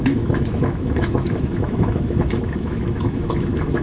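Stainless steel pot of pork soft bones and vegetables in broth simmering on the stove: steady bubbling with many small pops.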